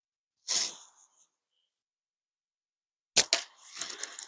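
A slingshot shot about three and a half seconds in: sharp snaps as the released bands and pouch fire the steel ball and it strikes the target, followed by a brief clatter. A short rustle of the bands and pouch being handled comes about a second in.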